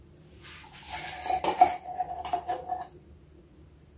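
A metal spoon scraping and clinking against the inside of an emptied condensed-milk tin, with a ringing metal tone. It lasts about two and a half seconds, then stops.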